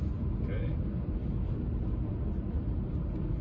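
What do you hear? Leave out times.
Car running at motorway speed, heard from inside the cabin.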